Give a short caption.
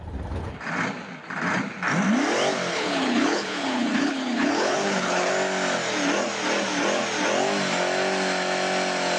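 Two-stroke Detroit Diesel V12 engine sound from two recordings.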